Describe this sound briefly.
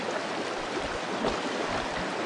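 Shallow creek flowing over riffles: a steady, even sound of running water.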